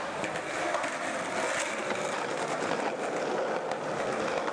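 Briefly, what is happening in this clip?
Skateboard wheels rolling on pavement: a continuous rumble.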